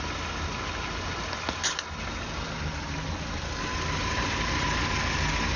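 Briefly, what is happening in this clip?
Land Rover Series 3 2.25-litre petrol four-cylinder engine running, revved by hand at the carburettor throttle linkage.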